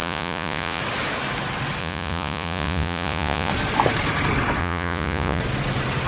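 Wind buffeting the microphone over a steady low rumble, with a sound like surf in the background.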